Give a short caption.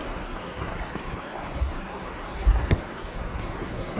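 Woodland ambience: a steady rushing background, with small songbirds singing high.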